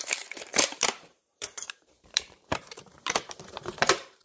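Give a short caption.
Plastic packaging crinkling and crackling as it is handled, in irregular bursts with sharp clicks.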